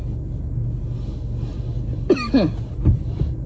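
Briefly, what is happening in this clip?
Car engine idling, a steady low hum heard from inside the cabin.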